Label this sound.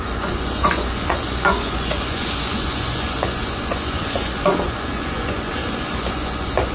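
frying pan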